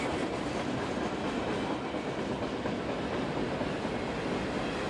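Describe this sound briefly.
Freight train cars (empty bulkhead flatcars and boxcars) rolling past close by: a steady, loud noise of steel wheels running on the rails.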